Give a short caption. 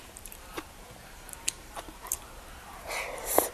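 Close-up eating sounds: a person biting and chewing a handful of rice with bamboo-shoot curry, with wet mouth smacks and small clicks.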